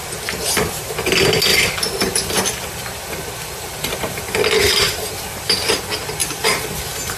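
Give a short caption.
Honda CT110 cylinder head and hand tools being handled on a workbench.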